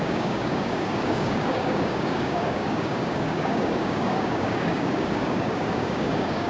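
Waterfall: a steady, even rush of falling water that does not let up, with faint voices partly under it.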